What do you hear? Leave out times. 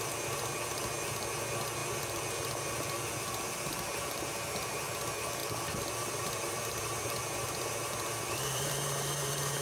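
Electric tilt-head stand mixer running, its beater whipping cake batter in a steel bowl.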